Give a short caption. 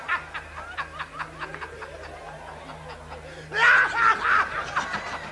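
A person laughing in a high voice.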